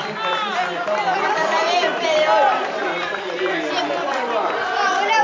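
Several voices talking and calling out over one another on a football pitch during a stoppage in play.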